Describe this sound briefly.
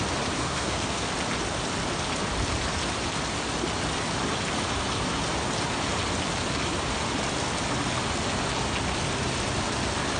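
Heavy rain falling steadily on a paved street and a shop awning, an even, dense hiss of drops with water running off the awning edge.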